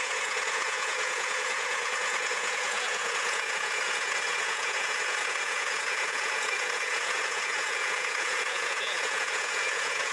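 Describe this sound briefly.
A bare turbocharged diesel engine with open, unsilenced exhaust, running steadily and loudly at an even speed just after firing up.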